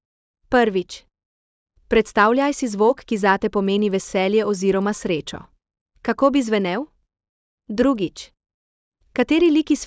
Speech > Solo speech
5. VESELJE - Ustvarjalno izražanje
women, speech, questions, emotions, cards, happiness. The sounds were created using the WooTechy VoxDo app, where we converted the text with questions into an audio recording.
questions, happiness, women, emotions, cards, speech